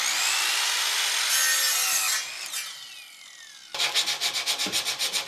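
Ryobi miter saw starting with a rising whine and cutting through an oak 1x2 at a 45-degree bevel, then its blade spinning down with a falling whine. About three and a half seconds in, a quick rhythmic rubbing begins, about eight strokes a second.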